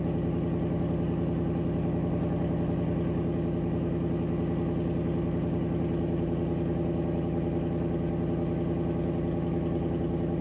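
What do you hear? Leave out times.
2021 Ford Mustang V8 on E85 fuel idling steadily just after a cold start.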